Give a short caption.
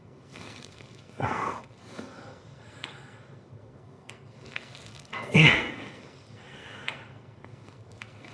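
A man breathing hard under exertion: huffing breaths.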